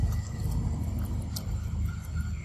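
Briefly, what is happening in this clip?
A macaque chewing and biting a ripe mango close to the microphone, heard as wet smacking clicks over a low steady rumble.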